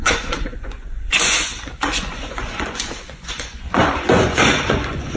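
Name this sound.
cradle parts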